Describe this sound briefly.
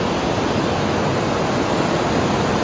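Steady rush of a fast-flowing river close by, an even, unbroken water noise.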